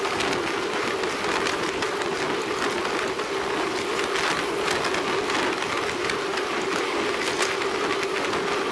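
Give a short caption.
Steady wind and road noise from a rear-facing camera mounted on a moving road bike: an even rushing hum with scattered small clicks and knocks.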